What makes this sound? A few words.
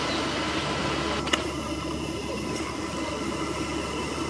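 ambient noise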